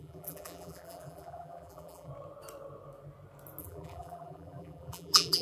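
Budgerigars clicking and tapping on a plastic bath dish and wire cage: a few soft clicks, then four sharp clicks in quick succession near the end. A faint steady hum runs underneath.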